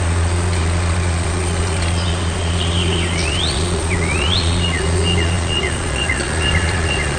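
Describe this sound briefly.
Outdoor ambience: a steady high insect drone.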